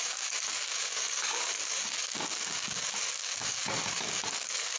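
Potato, eggplant and tomato mash sizzling in oil in a kadai, with a spatula scraping and pressing against the pan several times, most sharply about four seconds in.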